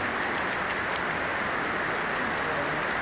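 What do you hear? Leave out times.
Steady, even rush of running water with no change in level.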